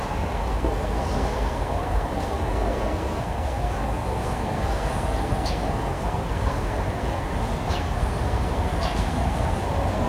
Segitzdamm, Berlin, Germany - The elevated U-Bahn moans, traffic flaps on cobble stones
The sound of the U-Bahn across Wassertorplataz and the very close sound of cars along the cobbled street. It's an open noisy acoustic. But walk off the street behind the buildings here and a quite different sound world exists.